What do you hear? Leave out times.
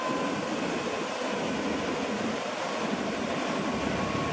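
Airbus H145 D3 helicopter's twin turboshaft engines running with the five-bladed main rotor turning slowly on the ground. The sound grows gradually louder, with a faint turbine whine creeping up in pitch.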